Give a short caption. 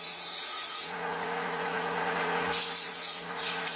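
Benchtop disc sander running with a steady motor hum while wooden handle scales on a cleaver's tang are pressed against the spinning abrasive disc to shape them. The rasping sanding noise comes and goes in repeated passes.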